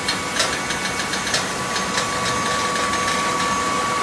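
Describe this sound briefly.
Automatic horizontal baler for shredded paper running.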